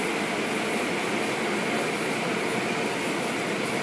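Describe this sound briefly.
Automatic car wash tunnel machinery running: tall rotating cloth brushes, their drive motors and water spray make a steady, even noise, heard through a window pane.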